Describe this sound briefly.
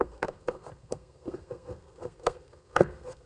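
Plastic interior door trim panel being pried off with a plastic trim tool: irregular clicks, knocks and short scrapes as the tool works under the edge and the panel's retaining clips let go.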